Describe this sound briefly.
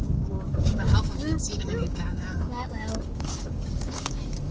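Road noise inside a moving car's cabin.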